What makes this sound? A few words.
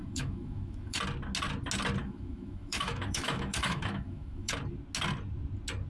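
flaring tool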